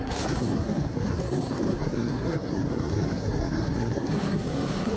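Wind buffeting the microphone of a camera on a 125cc motorcycle riding at road speed: a loud, steady, fluttering rush, with the bike's running noise mixed in.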